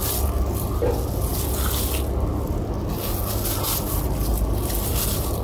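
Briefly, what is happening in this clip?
Plastic-gloved hand rustling and crinkling as it presses a handful of fresh coriander leaves into a glass blender jar, in irregular bursts over a steady low hum.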